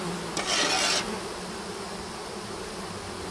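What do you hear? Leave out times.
A mass of honey bees from newly installed packages buzzing steadily around the hive entrance.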